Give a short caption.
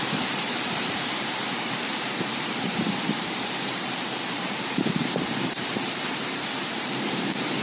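Rain falling steadily: an even hiss with faint scattered ticks of drops.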